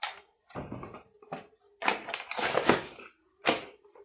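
Handling noise: a toy and its packaging being set down and picked up, a series of short rustles and knocks, the loudest about two to three seconds in.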